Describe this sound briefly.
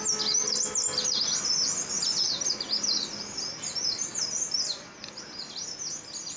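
Small birds twittering.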